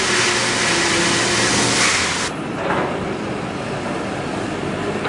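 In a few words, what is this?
grain pouring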